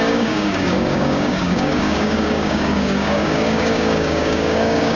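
Opel Manta rally car's engine at full throttle, heard from inside the car, over gravel road noise. The revs dip about half a second in, then build again as the car accelerates. The crew felt the engine had lost much of its pulling torque on this stage.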